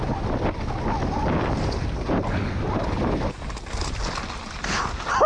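Downhill mountain bike riding fast over a rocky gravel trail: tyres rumbling and crunching on loose stones and the bike rattling, with wind buffeting the microphone. A short shout comes near the end.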